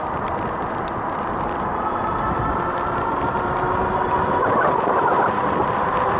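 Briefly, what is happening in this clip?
Motor whine from a ridden motorized bike, a steady whine with a couple of tones drifting slowly upward, over road and wind noise.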